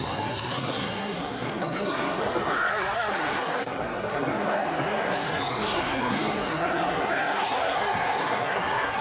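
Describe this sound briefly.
Live basketball game sound in a gym: many voices from the crowd and players echoing around the hall, with a basketball bouncing on the hardwood floor.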